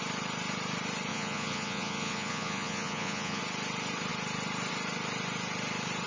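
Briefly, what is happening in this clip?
SJ2000CX portable gasoline generator set running steadily at a constant engine speed.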